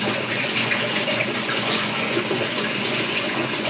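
Water running steadily into the tub of a Whirlpool commercial coin-op top-load washer through its inlet water valve, a continuous rushing hiss. This is the fill step of the washer's quick overview diagnostic test, and it shows the water valves are working.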